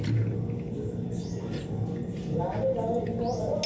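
Someone tasting freshly blended kiwi juice: a light clink just after the start, soft small mouth and handling sounds, and a brief murmured voice near the end that breaks into a laugh at the juice's sourness.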